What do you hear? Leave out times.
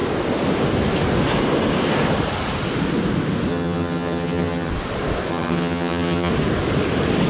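Wind buffeting the microphone over surf washing up the beach, a steady rushing noise throughout.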